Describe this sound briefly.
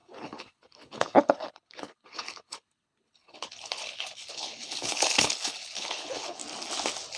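Plastic packaging wrap being torn open and crumpled by hand, in irregular crinkling and ripping bursts.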